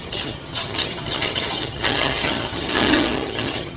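A bag being handled and packed: quiet rustling with quick runs of small clicks, in uneven bursts.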